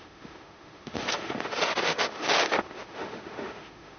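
Close handling noise: a sharp click about a second in, then about two seconds of rustling and scraping as a mask, headphones and clothing are pulled off near the microphone and the camera is moved.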